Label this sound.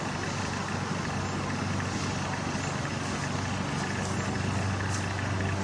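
traffic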